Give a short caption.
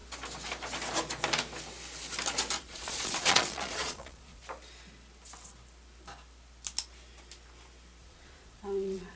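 Paperwork and evidence-kit packaging being handled: irregular rustling and crinkling in bursts.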